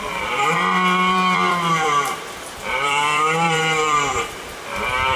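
A cow mooing: three long, drawn-out moos, each rising and then falling in pitch, the third starting near the end.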